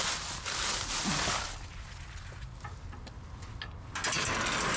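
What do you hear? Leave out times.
Plastic rubbish bags and cardboard being rummaged through in a wheelie bin: two long spells of rustling and crinkling.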